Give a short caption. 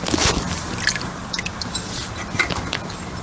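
Close handling noise: scattered clicks, knocks and light scraping.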